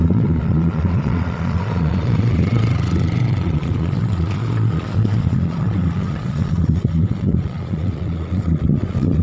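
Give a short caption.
Wind rumbling on the microphone of a camera carried on a moving bicycle, with road noise, steady throughout.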